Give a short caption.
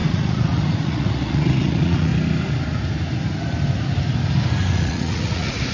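Street traffic.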